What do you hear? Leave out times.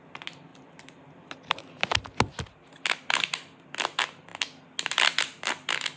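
A paper-covered plastic pop tube toy handled close to the microphone, crackling and clicking in irregular clusters.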